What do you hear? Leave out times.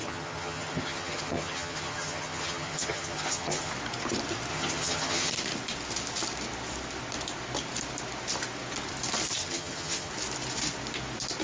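A ferret rummaging among cardboard record sleeves in a plastic crate: irregular sharp clicks, taps and scuffs from its claws and the shifting sleeves.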